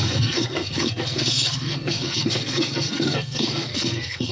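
Metal spoon beating thick cake batter in a steel bowl: quick, irregular scraping and clinking of spoon against bowl.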